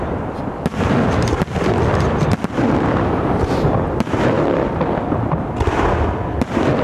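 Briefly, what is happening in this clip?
Fireworks display: aerial shells bursting one after another in a dense, irregular string of bangs with no real pause.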